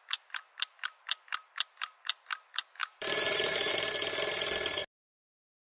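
Twin-bell alarm clock ticking about four times a second, then its bell ringing loudly for nearly two seconds and cutting off suddenly.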